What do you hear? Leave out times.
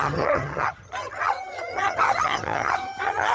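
A harnessed team of sled-dog huskies barking, yelping and howling all together without pause, the excited racket of dogs lunging on the gangline before a run.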